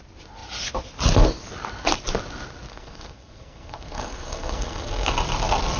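A few light knocks as the canvas board and paper are handled, the sharpest about one and a half seconds in. From about four seconds in, a graphite pencil scratching steadily along a canvas board as a straight line is drawn across it.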